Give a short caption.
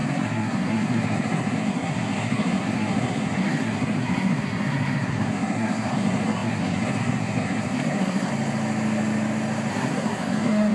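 Steady drone of road travel at speed: engine and tire noise with wind rush, heard from beside a lifted Duramax diesel pickup rolling on 40-inch mud-terrain tires. The drone holds even.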